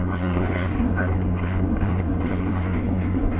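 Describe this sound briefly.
Engine of a small remote-controlled crawler dozer (a 'house cat') running steadily as it moves a modular home section up a gravel driveway, with a few short knocks.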